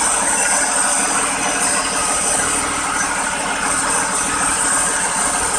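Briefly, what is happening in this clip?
Cummins KTA19 inline-six turbocharged diesel running steadily on its first start after an overhaul.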